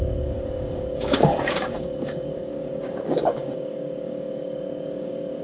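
Water splashing briefly twice in an ice-fishing hole, about a second and a half and three seconds in, over a steady hum.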